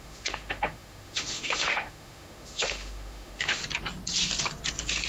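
Typing on a computer keyboard: several quick runs of key clicks with short pauses between them.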